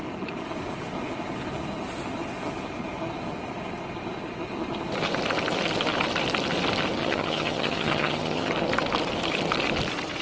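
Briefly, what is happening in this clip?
Chicken deep-frying in hot oil in an aluminium mess tin over a gas stove, with the flame turned up: a dense, crackling sizzle.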